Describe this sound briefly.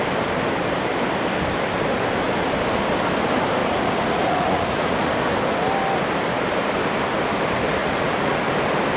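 Steady rush of surf breaking and washing in the shallows, a continuous even roar of water.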